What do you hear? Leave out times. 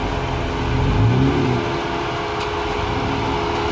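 Jeep Wrangler's engine running at low revs as it crawls over creek-bed boulders.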